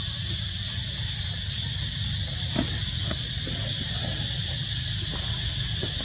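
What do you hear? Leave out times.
Steady, high-pitched chorus of insects droning without a break, over a low background rumble.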